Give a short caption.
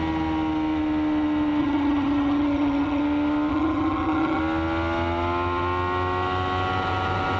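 Racing motorcycle engine held at high revs, heard from a camera mounted on the bike.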